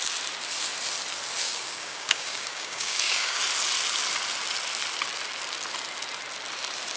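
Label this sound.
frying egg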